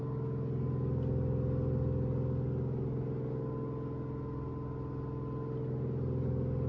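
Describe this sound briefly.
Front-loading washing machine spinning at maximum speed: a steady motor hum and whine over the drum's rumble.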